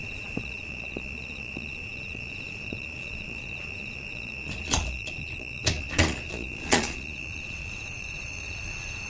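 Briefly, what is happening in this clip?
Night ambience of crickets: a steady, high-pitched chirring that never stops.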